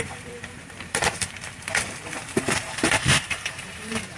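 A handful of faint, scattered clicks of a metal spoon tapping and scraping against a multi-cup cake mould, with a faint bird call in the background.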